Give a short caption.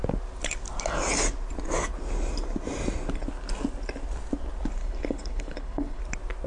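Close-miked chewing of soft matcha cake.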